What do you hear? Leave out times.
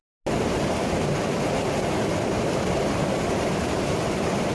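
Shallow, rocky mountain stream flowing over stones: a steady wash of water.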